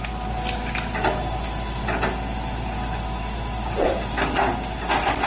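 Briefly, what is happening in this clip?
Hitachi crawler excavator's diesel engine running steadily as it pushes over rubber trees.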